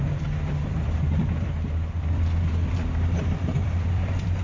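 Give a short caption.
Jeep Wrangler's engine running steadily as it drives over a rough dirt track, its pitch rising and falling several times with the revs. Light rattles and knocks from the bumpy ride come through over the engine.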